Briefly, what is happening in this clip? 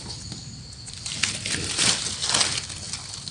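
Irregular rustling and crinkling of leaves and undergrowth being pushed aside and handled while picking mushrooms by hand, with a few light clicks and snaps.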